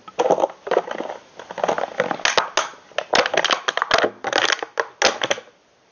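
Loud, irregular crunching and crackling, stopping abruptly about three-quarters of a second before the end.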